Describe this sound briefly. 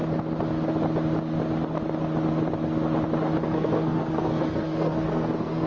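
Small boat's outboard motor running at a steady cruising speed, heard from on board, with water rushing along the hull and wind on the microphone.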